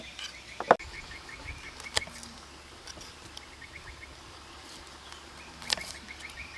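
A kitchen knife cutting small limes on a wooden chopping block, giving a few sharp knocks of the blade on the wood, the loudest about half a second in. Behind it a faint, rapid pulsing chirp comes and goes.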